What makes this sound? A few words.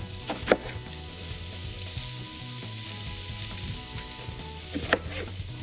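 knife chopping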